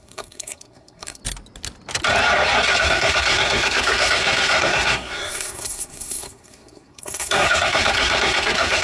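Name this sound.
car starter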